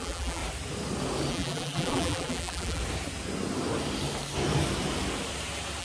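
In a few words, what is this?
carpet extractor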